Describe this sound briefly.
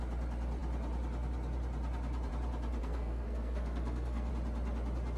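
Komatsu WA180 wheel loader's diesel engine running steadily, heard from inside the cab; the engine has a rod knock and is taken to be finished.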